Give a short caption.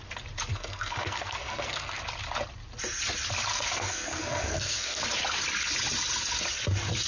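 Kitchen tap running into a sink while seafood is rinsed by hand in a colander, with water splashing.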